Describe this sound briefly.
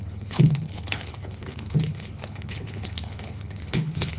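Cellophane wrap being peeled and torn off a cardboard perfume box by hand: continuous crinkling and crackling of the plastic film.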